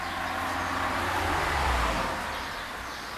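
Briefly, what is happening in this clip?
Outdoor ambience with faint, scattered bird chirps. A vehicle passes.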